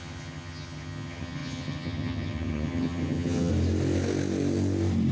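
A motor vehicle engine passing by, growing louder to a peak about three and a half seconds in and then fading.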